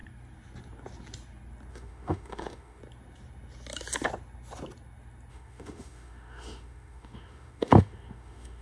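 Tarot cards being handled and drawn: scattered soft clicks and rustles, a brief rustle about four seconds in, and one sharp tap of a card near the end, over a steady low hum.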